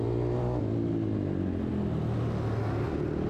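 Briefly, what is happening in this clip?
YCF SM F160 pit bike's single-cylinder four-stroke engine, revving up and dropping off over and over as the bike accelerates out of each bend and shuts off into the next around a tight track.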